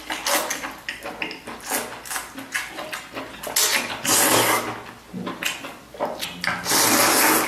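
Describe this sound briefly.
A person slurping noodles from a bowl in several noisy draws.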